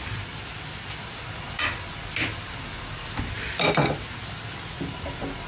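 Garlic slices frying in a pan of oil, a faint steady sizzle. A few sharp clicks cut through it: two a little over one and a half seconds in, about half a second apart, and a quick double about three and a half seconds in.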